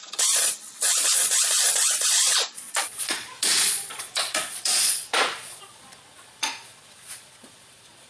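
Impact wrench rattling in a long burst of about two seconds, then several short bursts, loosening the fasteners that hold the steering knuckle and tie-rod end. A few faint clicks follow near the end.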